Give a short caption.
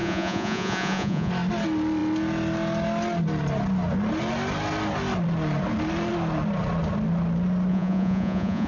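A car's engine, heard from inside the cabin, revving up and falling back again and again as the car is driven hard through drifts.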